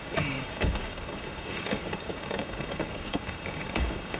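Plastic dash trim and radio surround of a Toyota Land Cruiser 100 Series being pressed back into place: scattered clicks and knocks, with two sharp snaps, one about a second in and one near the end.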